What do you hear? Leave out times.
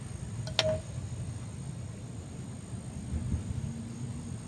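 A few faint, sharp metallic clicks and clinks.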